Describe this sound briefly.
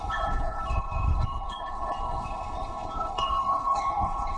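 Wind chimes tinkling.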